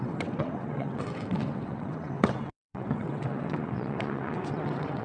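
Basketball shooting on an outdoor court: a few sharp knocks of the ball off the rim, backboard or pavement, the loudest about two and a half seconds in, over steady outdoor background noise. The sound cuts out briefly about three seconds in.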